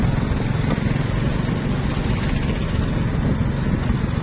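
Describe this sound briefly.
Wind buffeting the microphone over a steady rumble of vehicle engines, mostly motorcycles, in a road traffic jam.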